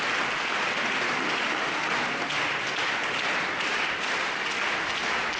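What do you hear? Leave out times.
Audience applauding steadily, a dense even patter of many hands clapping, at the close of a live baroque opera performance.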